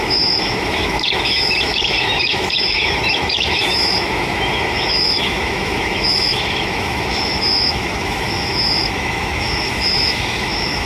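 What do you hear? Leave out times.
Bush ambience.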